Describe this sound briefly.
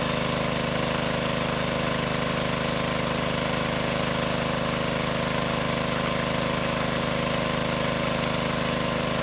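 Small engine-driven water pump running steadily, drawing water out of a lake.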